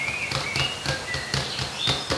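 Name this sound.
bird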